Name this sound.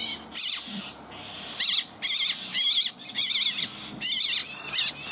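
myna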